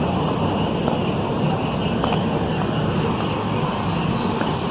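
Steady road and engine noise of a car being driven, with a few faint clicks.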